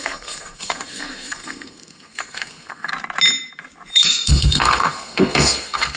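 Light metallic clicking and clinking of hand tools and a scooter's variator nut being handled and worked loose by hand. Two ringing metal clinks come about three and a half seconds in, then a heavier metal clatter and a few knocks about four and a half seconds in.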